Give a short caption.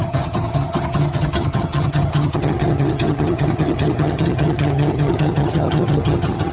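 CNY E900 portable embroidery machine stitching a design at speed: a rapid, even chatter of needle strokes, running smoothly on its test run after servicing.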